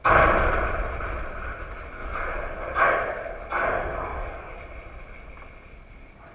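A sudden loud knock close to the microphone, followed by a rattling ring that slowly fades, with two more knocks about two and a half and three and a half seconds in.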